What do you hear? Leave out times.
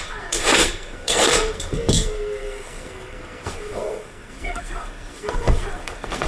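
Cardboard trading-card hobby boxes being handled on a table.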